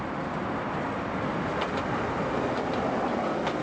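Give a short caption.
Kyiv metro E-series trains running past on the track, a continuous noise of wheels on rails.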